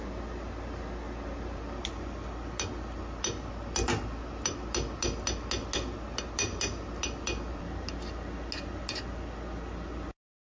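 Metal spoon clinking and tapping against a glass dish in a quick, irregular series of sharp ticks while spreading powder over soft mochi, then the sound cuts off suddenly near the end.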